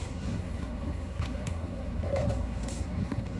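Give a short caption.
Scattered light knocks, clicks and scrapes of handling and movement over a low steady hum.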